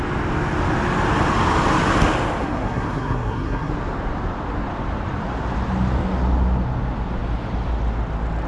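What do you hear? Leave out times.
Road traffic on a busy city street. One vehicle passes close.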